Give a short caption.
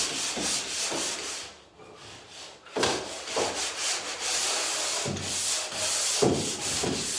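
Drywall pole sander rubbing back and forth over a wall and closet doors in quick, even strokes.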